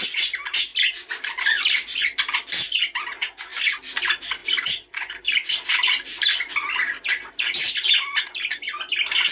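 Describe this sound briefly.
Budgerigars chattering and warbling without pause, with squawks and sharp clicks mixed in: budgie chatter of the kind played to stimulate pairs to breed.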